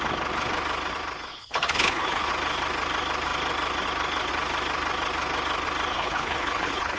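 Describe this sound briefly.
A tractor engine running steadily.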